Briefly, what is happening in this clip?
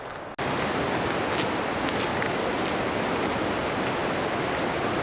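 A few light footsteps on gravel.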